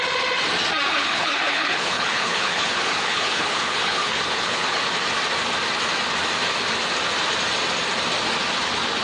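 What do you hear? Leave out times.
A children's caterpillar roller coaster train running on its steel track, a steady clatter of wheels on the rails.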